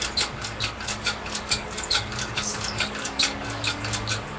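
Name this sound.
mechanical clicking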